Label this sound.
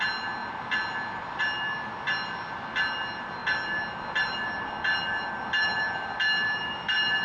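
train bell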